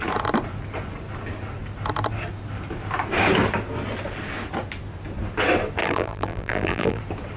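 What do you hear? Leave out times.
Cardboard doll box being handled and slid out of its paper sleeve: card scraping and rustling, with many sharp taps and clicks.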